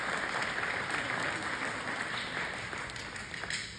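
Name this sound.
applause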